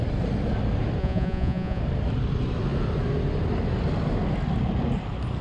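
Busy street traffic close by: vehicle engines running, with a steady wind rumble on the microphone.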